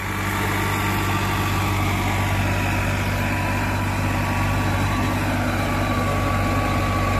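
Farmtrac 60 tractor's diesel engine running steadily at full throttle in second gear, driving a 7-foot Shaktiman rotavator whose blades churn through the soil. It gets a little louder about half a second in.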